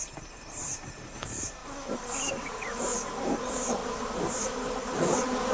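An insect chirping: short high-pitched chirps, evenly repeated about every two-thirds of a second, over a faint low steady hum.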